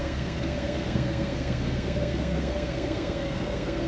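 3D printer running while printing, a steady low hum with a constant mid-pitched whine over a light hiss.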